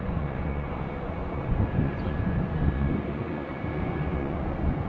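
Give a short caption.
Airbus A220-100 jet airliner's Pratt & Whitney PW1500G geared turbofan engines running steadily, a high whine of two held tones over a low rumble.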